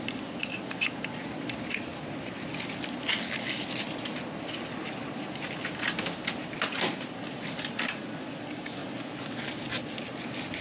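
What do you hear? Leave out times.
Plastic buckle and webbing straps of a ride-on toy's seat harness being fastened: irregular small clicks and rattles, a few sharper ones, over steady background noise.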